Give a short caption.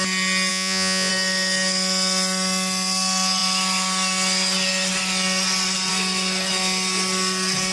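CNC wood-carving router spindle running with a steady whine at one constant pitch as the bit carves into wood.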